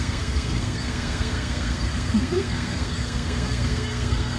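Steady low background rumble with no distinct events, and a brief voice-like sound about two and a half seconds in.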